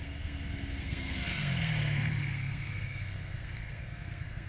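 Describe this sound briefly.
Quad bike (ATV) engines idling with a steady low rumble.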